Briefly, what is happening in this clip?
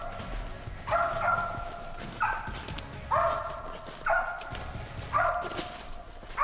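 A squirrel dog barking treed, the steady bark that tells the hunters game is up the tree.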